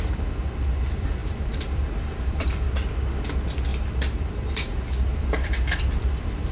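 A trading card being slid into a clear plastic penny sleeve and rigid top loader: scattered soft plastic rustles and small clicks, over a steady low hum.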